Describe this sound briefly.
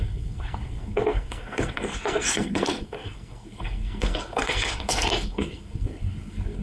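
Oracle cards being dealt face down one at a time onto a wooden tabletop: faint soft slides and light taps of card on wood, in short clusters several times.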